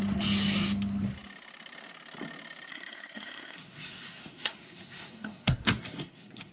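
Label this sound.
water pouring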